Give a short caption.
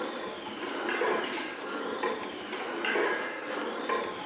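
A homemade kayak ergometer built from a NordicTrack ski machine, being paddled.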